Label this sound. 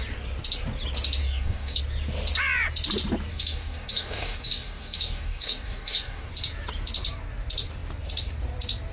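bird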